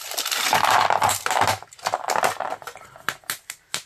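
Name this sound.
foil wrapper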